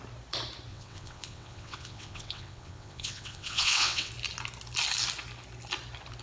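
Biting into a crispy battered onion ring and chewing it: crisp crunches, loudest about two and a half to three and a half seconds in and again about four and a half seconds in, with smaller ones after. A single sharp click comes just under half a second in.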